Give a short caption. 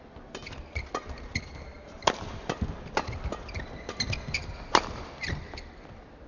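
A badminton rally.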